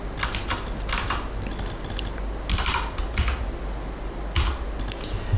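Computer keyboard typing in a few short runs of keystrokes with pauses between, over a steady low hum.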